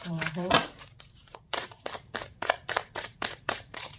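Tarot cards shuffled by hand: a quick run of crisp card slaps, about five a second, from about a second in. Near the start there is a brief voiced sound from the reader.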